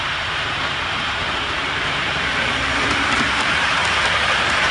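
OO gauge model train running along the layout track: a steady rolling rush of wheels and motor that grows a little louder, with light ticking in the second half.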